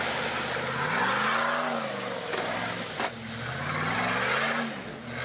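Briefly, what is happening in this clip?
Jeep Grand Cherokee engine revving up and dropping back several times as it claws out of an icy ford, with its tyres spinning and churning through slush and snow.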